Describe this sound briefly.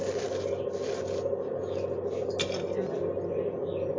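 A steady background hum, with a few light clinks and rustles from leaves and small bowls being handled.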